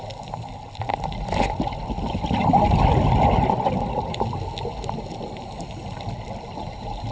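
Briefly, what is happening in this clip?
Scuba diver breathing through a regulator underwater.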